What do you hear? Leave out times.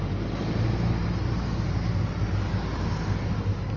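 Car driving slowly, with a steady low rumble of engine and tyres and a rushing haze over it, heard from inside the car.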